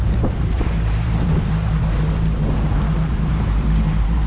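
115 hp outboard motor running steadily with the boat under way, a constant hum under the rush of wind on the microphone and water along the hull.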